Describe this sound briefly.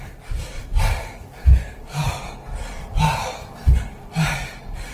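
A man breathing hard in short, sharp puffs while doing repeated burpees, with low thumps of his hands and feet landing on a carpeted floor.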